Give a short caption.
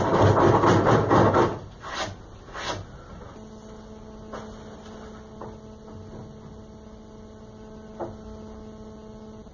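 A homemade rabbet/cheek plane with a chisel for a blade, shaving the inside cheek of a half-lap joint in wood: a few knocks.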